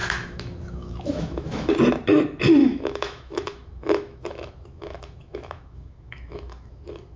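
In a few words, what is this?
chewing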